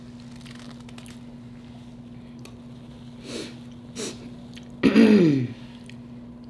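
A short, loud vocal sound from a person about five seconds in, falling in pitch, over a faint steady hum. Before it come soft rustles of a paper napkin as hands are wiped.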